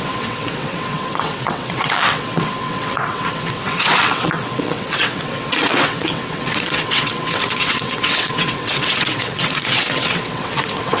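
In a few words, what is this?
knife chopping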